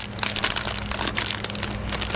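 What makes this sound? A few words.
plastic bag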